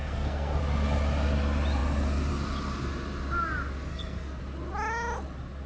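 Domestic cat giving a single short meow that rises and falls in pitch, a little past four and a half seconds in.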